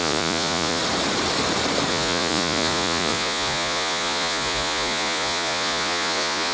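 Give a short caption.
Small mountain creek rushing and splashing steadily over rocks in shallow cascades.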